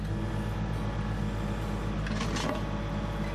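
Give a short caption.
Kubota compact tractor's diesel engine running steadily while the backhoe works, with several sharp knocks as the bucket handles rocks in the creek bed.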